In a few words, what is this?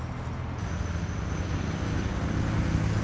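vehicle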